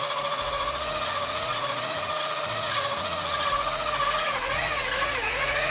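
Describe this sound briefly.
Electric drill spinning a stone cylinder hone in the cylinder bores of a Ford 4.6-litre two-valve engine block.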